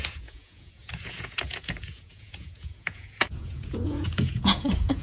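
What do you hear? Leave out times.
Kittens at play: irregular light clicking and tapping on a hard surface.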